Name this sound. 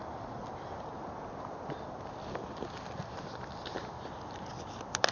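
plastic bag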